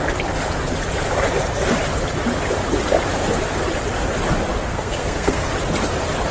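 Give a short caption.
Steady wash of sea water, with a few faint, brief clicks of handling as a hook is worked out of a caught fish's mouth.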